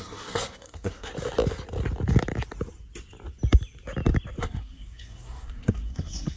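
Irregular footsteps and knocks from a hand-held phone being moved about, over a low uneven rumble like wind on the microphone.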